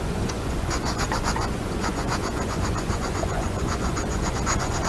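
Flat oil stone stroked back and forth across a twist drill's cutting edges in rapid short scraping rubs, starting about a second in with a brief pause. The stoning puts a small flat (negative rake) on the lips so the drill will not snatch when drilling brass.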